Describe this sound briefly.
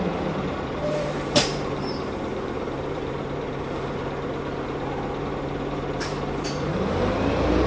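Heuliez GX317 LPG city bus heard from inside the passenger cabin. It slows and stands with its engine idling.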